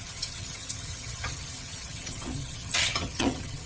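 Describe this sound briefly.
Potato patties shallow-frying in hot oil in a pan on a low gas flame: a steady sizzle with small pops and crackles.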